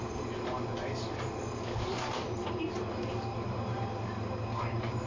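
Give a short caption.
Inside a Leitner 3S gondola cabin being carried slowly through the station: a steady low hum from the station machinery.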